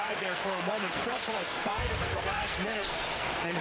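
Ice hockey arena crowd noise with sharp knocks from play on the ice, under a man's broadcast commentary. A low thud comes about two seconds in.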